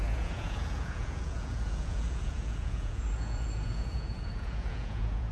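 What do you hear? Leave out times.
Steady city traffic noise with a heavy low rumble, swelling now and then as vehicles pass.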